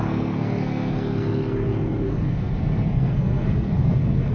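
Car driving on a highway, heard from inside the cabin: a steady engine drone over road noise. The drone changes to a lower hum a little over two seconds in.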